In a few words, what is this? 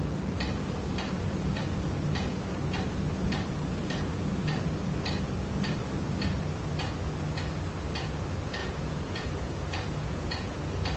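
clock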